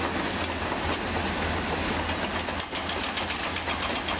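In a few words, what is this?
excavator engine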